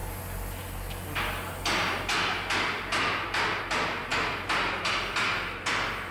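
Rhythmic hammering in a metalwork shop: about fourteen sharp blows at a steady two and a half a second, starting about a second in and stopping just before the end.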